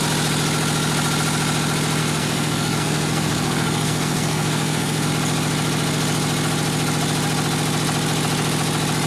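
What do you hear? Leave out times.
Band sawmill running steadily, a constant loud drone from its drive.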